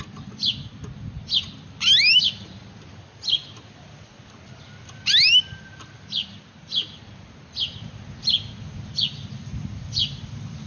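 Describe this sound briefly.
Canary singing.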